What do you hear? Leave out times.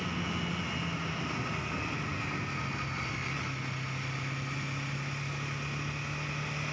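Mahindra Mojo 300's single-cylinder engine, heard from the rider's seat while riding.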